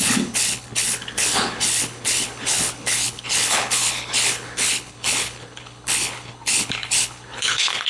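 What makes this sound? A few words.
spray paint can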